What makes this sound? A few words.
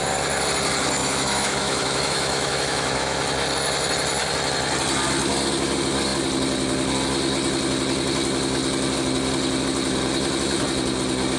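chainsaw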